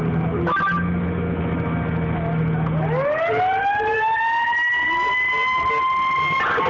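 Fire engine running, then its siren winds up about two and a half seconds in, rising in pitch and levelling off into a steady high tone. Two short, sharp sounds come about one second and six and a half seconds in.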